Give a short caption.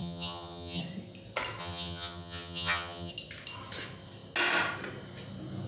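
Irregular light clicks and taps of crockery being handled over a serving plate.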